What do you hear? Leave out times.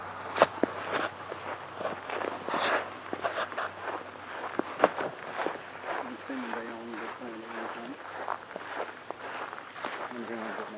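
Footsteps walking through short grass.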